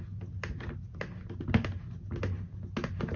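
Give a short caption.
Irregular, faint plastic clicks and clacks from a Play-Doh snow globe playset being pressed and twisted by hand as it pushes dough through and chops it into bits.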